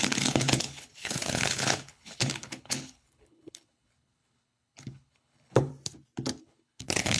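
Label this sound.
playing cards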